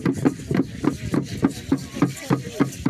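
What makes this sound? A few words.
drum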